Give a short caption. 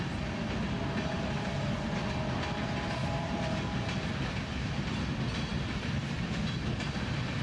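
Tank cars of a freight train rolling past steadily, the wheels clicking over the rail joints.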